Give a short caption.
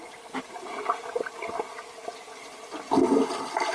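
Water and air bubbles in a swimming pool heard underwater.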